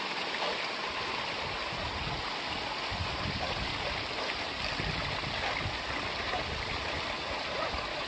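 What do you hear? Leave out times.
Small waterfall cascading over granite boulders: a steady rush of water.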